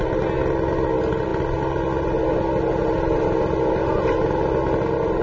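A chainsaw's two-stroke engine running steadily at speed.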